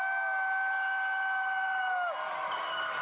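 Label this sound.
cheering person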